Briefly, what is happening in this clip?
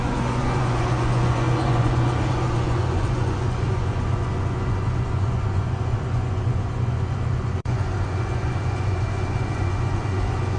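International 1460 combine running steadily.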